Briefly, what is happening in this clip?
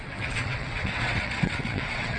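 Double-stack container well cars of a CSX freight train rolling past: a steady noise of steel wheels on the rails with a low hum and occasional clicks.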